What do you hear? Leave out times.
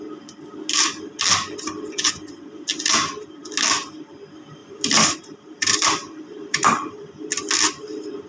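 Kitchen knife slicing onions on a wooden cutting board.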